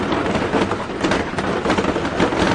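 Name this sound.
cat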